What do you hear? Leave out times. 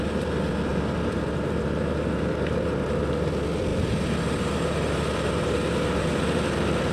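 Tractor engine running steadily while its front-mounted under-canopy trimmer cuts the low branches of an olive hedgerow, growing gradually louder as the machine approaches.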